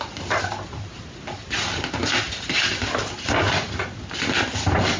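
Pages of a large picture book being turned and handled: a quiet start, then a series of soft paper rustles and light handling taps from about two seconds in.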